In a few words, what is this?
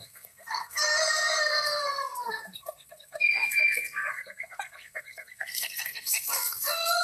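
rooster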